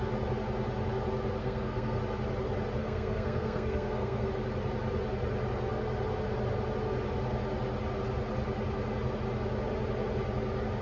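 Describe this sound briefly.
A steady mechanical hum with a constant drone, unchanging throughout.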